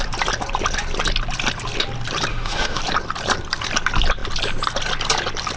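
Two pit bulls lapping and slurping liquid from a stainless steel bowl: quick, wet laps and smacks, one after another.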